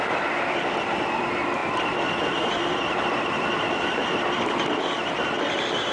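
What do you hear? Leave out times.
Seibu 20000-series electric train running along the track, heard from inside the front car: steady rolling noise from wheels and rails.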